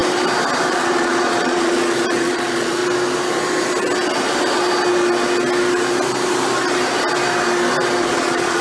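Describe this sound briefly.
Hoover Elite upright vacuum cleaner running on carpet, its motor freshly rebuilt with new bearings, giving a steady hum under a whine.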